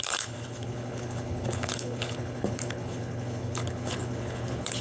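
Fluffy slime being squeezed and poked between the fingers, giving scattered small squishy clicks and crackles: a cluster at the start, then single ones every second or two.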